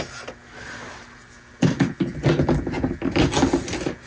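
Light, irregular clicks and small knocks of the slide-on extension table being fitted onto a Bernina 330 sewing machine and handled into place, one click at the start, then a busier run of clicks from about two seconds in.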